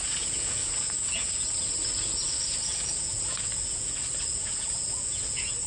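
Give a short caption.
A steady, high-pitched chorus of insects.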